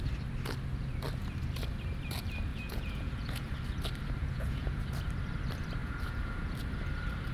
空軍十二村, Hsinchu City - Footsteps
in the park, Birds sound, Footsteps, Formerly from the Chinese army moved to Taiwans residence, Binaural recordings, Sony PCM D100+ Soundman OKM II